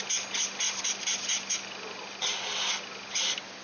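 Felt nib of a Stampin' Blends alcohol marker stroking across cardstock while colouring: a run of quick, short, faint scratchy strokes, then two longer strokes in the second half.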